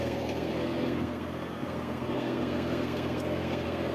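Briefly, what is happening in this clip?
Small tractor's engine running steadily as the tractor drives through a crop field.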